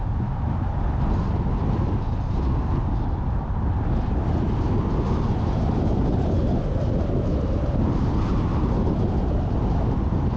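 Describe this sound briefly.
A car driving along a paved two-lane road: a steady rumble of tyre and wind noise.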